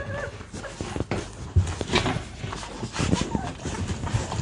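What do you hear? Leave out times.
Week-old golden retriever puppies nursing on their mother: faint, irregular suckling clicks and smacks.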